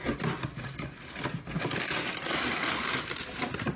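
Crinkling and rustling of a plastic pancake-mix bag being handled and opened, with sharper crackles about half a second and two seconds in.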